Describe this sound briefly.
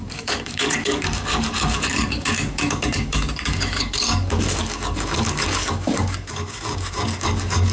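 Steel chisel scraping and chipping thick rust scale off an antique cleaver's iron blade: a long run of short, gritty, irregular scrapes as the crust flakes away.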